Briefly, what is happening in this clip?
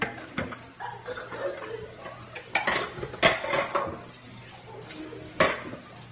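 Dishes and cutlery clinking and clattering as they are handled in washing up, with irregular knocks.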